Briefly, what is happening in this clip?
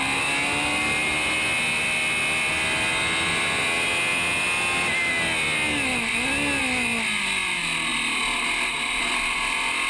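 Historic Grand Prix open-wheel race car's engine heard from on board, lapping at speed.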